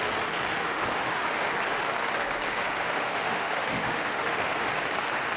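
Steady applause from members of parliament.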